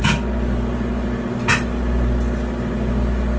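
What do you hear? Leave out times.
Butter heating in a running microwave oven popping: six sharp, irregular pops over the oven's steady low hum.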